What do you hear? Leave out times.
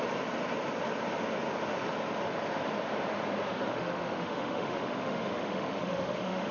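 Highway traffic: a tank truck approaching and a pickup truck driving past.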